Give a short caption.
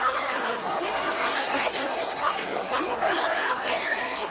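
Crowd chatter: many people talking at once in overlapping conversations, holding steady throughout.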